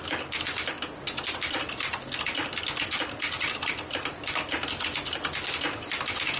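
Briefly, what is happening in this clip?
Steady fast typing on mechanical keyboards.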